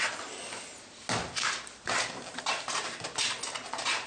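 Month-old Yorkshire terrier puppies playing and gnawing at a bare foot and flip-flop, a run of short, irregular scuffling and snuffling noises.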